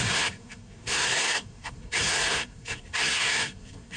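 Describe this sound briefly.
Plastic union ring of an aquabee UP 12.000 aquarium pump being hand-screwed onto the threaded motor block.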